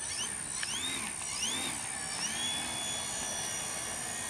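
Radio-controlled Cessna model plane's motor and three-bladed propeller revved up and down several times, each a rising and falling whine, then held at a steady whine from about halfway through. It is being run up in the hand just before launch.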